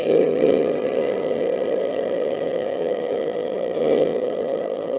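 1/14-scale RC Iveco 8x8 dump truck driving loaded over dirt, with a steady whir from its drive train.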